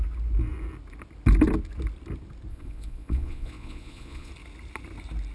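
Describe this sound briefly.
Fishing kayak on open ocean: water sloshing against the hull and gusty wind rumbling on the kayak-mounted microphone, broken by several sharp knocks as gear strikes the kayak.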